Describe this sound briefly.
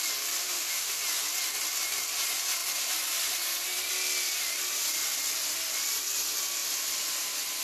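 Handheld electric power tool spinning a velcro sanding disc against jujube wood.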